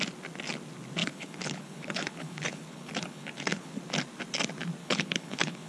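Footsteps crunching on snow-crusted lake ice, a steady walking pace of about two steps a second.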